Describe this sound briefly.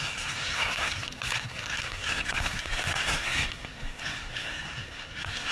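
Scraping and rustling on a dog-mounted GoPro as the dog moves and noses about in grass, with grass brushing the housing and irregular sharp clicks and knocks.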